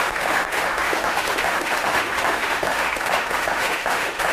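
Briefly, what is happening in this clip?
Audience applauding.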